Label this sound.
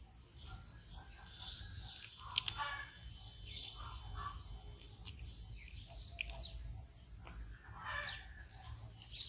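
animal calls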